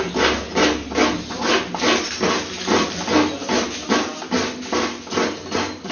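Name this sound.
coconut grater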